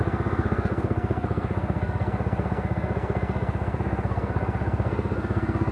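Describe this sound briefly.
Yamaha TFX150's single-cylinder four-stroke engine idling steadily through a gutted, modified exhaust.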